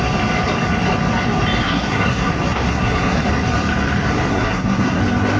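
Refrigeration vacuum pump running steadily, pulling a vacuum on an old refrigerator's sealed system.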